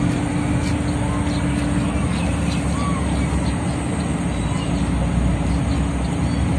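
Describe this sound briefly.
Steady high-pitched chirring of insects, crickets, with scattered light clicks and taps.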